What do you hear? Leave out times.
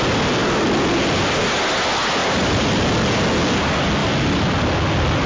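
F/A-18 Hornet jet engines running at full power on a carrier's catapult. The result is a loud, steady rushing noise that holds level with only slight swells.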